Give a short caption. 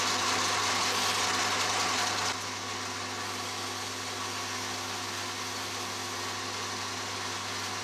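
Metal lathe running steadily with a high-speed steel boring bar cutting a bore into a cast aluminium workpiece on the faceplate, a steady motor hum under the cutting noise.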